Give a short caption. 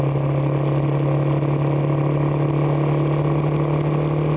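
Suzuki DR650 single-cylinder four-stroke engine running at a steady cruising speed, heard from the riding motorcycle, with its note holding nearly constant over a steady rush of wind and road noise.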